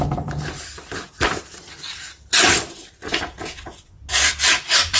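Sharp knife blade slicing through a sheet of paper held in the hand, a sharpness test: one loud rasping cut about two and a half seconds in, then a quick run of several short cuts near the end.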